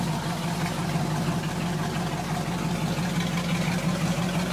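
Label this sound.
car engine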